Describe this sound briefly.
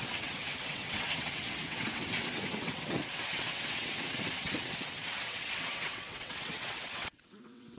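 Loud steady hiss and scrape of sliding over packed snow.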